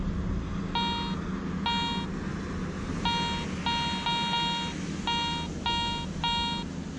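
Garrett Ace 400 metal detector beeping as its coil is swept over a dug hole: about eight beeps at the same pitch, each well under a second long. The detector is giving a repeating target reading of 83 to 89, which the detectorist thinks could be silver.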